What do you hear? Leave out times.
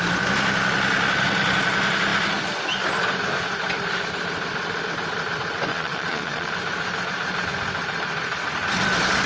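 Diesel lorry engine running under the driver's throttle as the truck's wheel is driven onto a loose tyre to press its bead off the rim.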